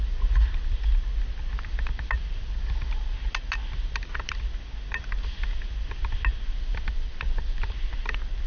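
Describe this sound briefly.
Irregular small clicks and ticks of a caver's rope gear.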